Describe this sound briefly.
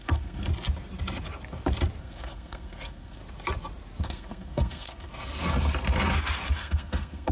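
Akita puppy gnawing a wooden parrot perch: irregular clicks and crunches of teeth on wood.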